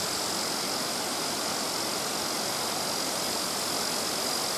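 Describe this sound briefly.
Steady rush of water spilling over a small stone check dam on a mountain stream, with a constant thin high-pitched whine above it.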